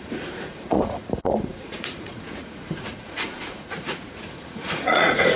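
A few faint knocks and clunks as the parts of a Pilates reformer are handled, a sharp one about one and a half seconds in, with quiet shuffling in between.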